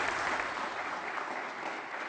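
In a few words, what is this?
applause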